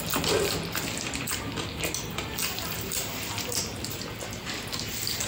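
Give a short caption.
A person chewing mouthfuls of rice and Bengali fish and vegetable dishes close to the microphone, with many small wet mouth clicks and the odd crunch.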